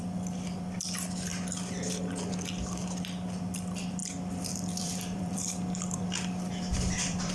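A person biting and chewing fried chicken close to the microphone: faint, scattered crunchy clicks, over a steady low hum.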